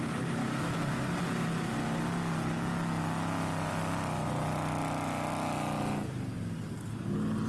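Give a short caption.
Heavy off-road truck engines working hard in deep mud, revving and wavering.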